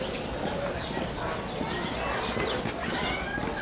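Children's voices chattering and calling in the background of an outdoor play area, with footsteps on a hard path.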